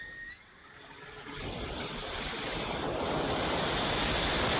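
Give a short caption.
Airflow and propeller noise on the onboard camera of a radio-controlled Hawker Hurricane model in flight: a loud, steady rush.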